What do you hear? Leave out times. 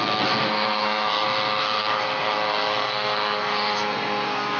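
Engine and propeller of a small fixed-wing UAV flying overhead, a steady buzzing note made of several pitches together.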